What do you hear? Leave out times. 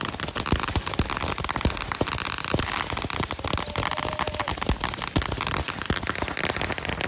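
Homemade XL Roman candle gun, a bundle of Roman candles, firing without a break: a dense run of irregular pops and crackling as stars shoot out and burst overhead.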